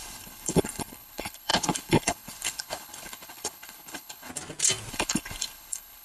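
A few faint, irregular clicks and ticks from a screwdriver backing out the screw that holds a desktop computer's side panel, the loudest about five seconds in.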